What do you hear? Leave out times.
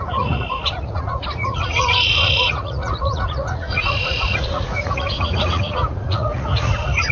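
A large flock of birds calling continuously, many calls overlapping into a constant chatter.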